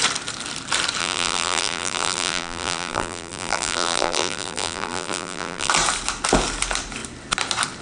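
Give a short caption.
Kitchen handling sounds from marinating raw beef short ribs in stainless steel pans and bowls: two long stretches of noisy rustling and working sounds, broken by a quieter gap, with a few sharp clicks and knocks.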